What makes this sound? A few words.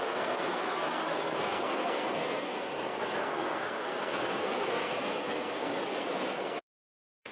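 surf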